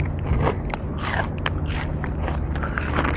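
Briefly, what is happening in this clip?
Crackling and rubbing of a handheld camera being handled, with scattered clicks and light footsteps, over a steady low hum.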